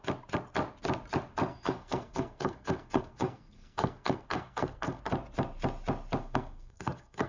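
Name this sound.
knife chopping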